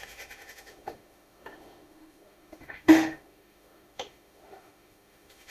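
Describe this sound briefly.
Toothbrush scrubbing teeth in stretches, with a few sharp knocks.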